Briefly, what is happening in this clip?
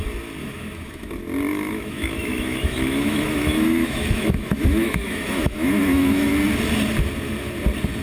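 Dirt bike engine revving hard and easing off again and again as the rider works the throttle around a motocross track.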